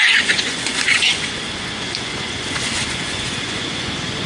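Young long-tailed macaques screeching in a scuffle: one harsh scream about a quarter second long, then a few shorter squeals within the next second. A single sharp click follows a little later.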